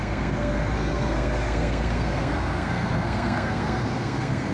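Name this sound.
traffic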